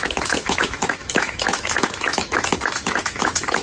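A small group of people clapping, one pair of hands near and at a steady pace among a few others.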